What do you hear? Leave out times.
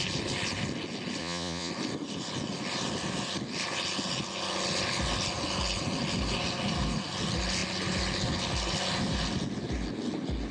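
Cat Challenger MT765C rubber-tracked tractor's diesel engine working steadily under load as it pulls a Väderstad Carrier disc cultivator through the soil, with a rushing noise from the discs and tracks.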